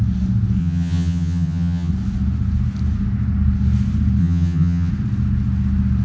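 A steady low engine-like hum, even and unbroken.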